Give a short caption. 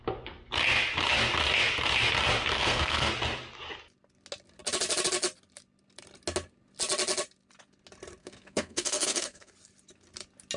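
Cordless impact wrench hammering bolts loose on a differential housing.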